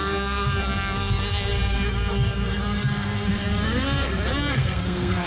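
Radio-controlled speedboat running at speed across the water, its motor holding a steady high pitch, then dropping and climbing back again about four seconds in.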